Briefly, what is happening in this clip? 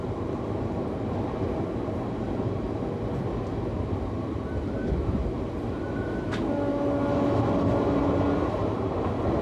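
Passenger train coach running at speed: a steady rumble of wheels on track.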